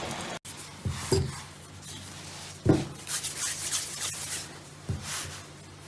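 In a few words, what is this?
hands rolling dough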